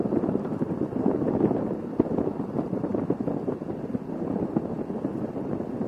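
Wind buffeting the microphone: a steady rushing noise with many small crackles.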